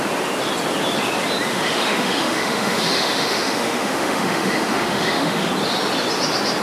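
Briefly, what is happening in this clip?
Countryside ambience: small songbirds chirping and singing in short, repeated phrases throughout, over a steady, even rushing background noise.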